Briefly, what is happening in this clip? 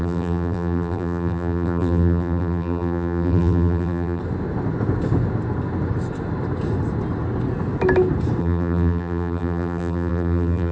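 Steady road and tyre noise of a car driving at highway speed, heard from inside the cabin as a low rumble.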